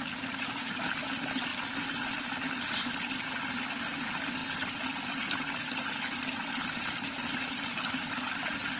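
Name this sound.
sluice water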